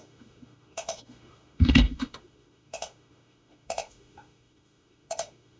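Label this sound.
computer keyboard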